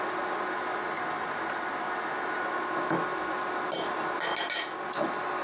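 A metal fork clinking against a ceramic plate as baked chicken rolls are shifted on it: one tap about three seconds in, then a quick cluster of sharp clinks a second or so later, over a steady low hum.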